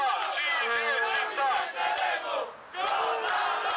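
A crowd of protesters shouting together, many voices at once in two loud stretches with a short break a little before the third second, with some hand clapping among them.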